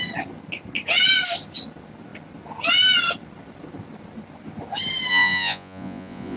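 A cat meowing four times, short pitched calls spaced one to two seconds apart; the second meow is the loudest.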